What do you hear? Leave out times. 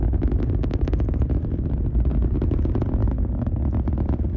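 Falcon Heavy rocket's 27 Merlin engines during ascent, heard from the spectator area: a loud, continuous deep rumble shot through with dense, rapid crackling.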